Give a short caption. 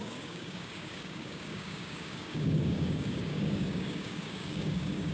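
Heavy rain pouring steadily.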